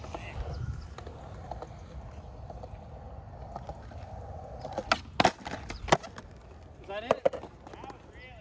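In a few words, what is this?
skateboard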